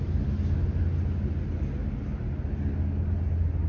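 A steady, low mechanical drone like an engine running, holding one pitch.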